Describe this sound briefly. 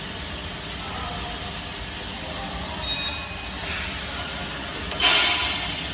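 Gloved hands handling the steel roller tooling of an HVAC round duct seam closer.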